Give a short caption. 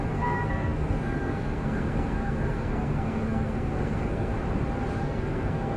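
Steady low rumble of port machinery and engines at a container terminal.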